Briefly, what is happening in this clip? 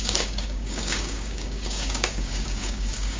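Fresh green garlic stalks and leaves rustling as they are handled and separated by hand, with irregular small crackles and clicks.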